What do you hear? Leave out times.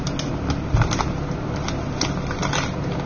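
Plastic cookie bag crinkling as it is handled.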